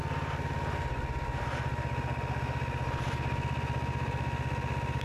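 Motorcycle engine of a Kawasaki Versys 650, a parallel twin, running steadily at low revs with an even, rapid beat of exhaust pulses.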